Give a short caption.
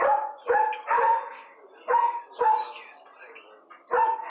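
Dogs in a shelter kennel block barking, short sharp barks repeated over and over.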